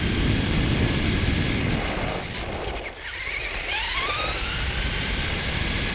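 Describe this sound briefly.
RC car's motor and drivetrain whining high and rising in pitch again and again as the throttle is opened in bursts, over the steady rumble of its tyres on asphalt, heard from a camera mounted on the car.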